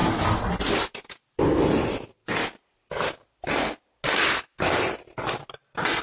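Footsteps scuffing on a ceramic tile floor: a string of short, scratchy scrapes about two a second, in a walking rhythm.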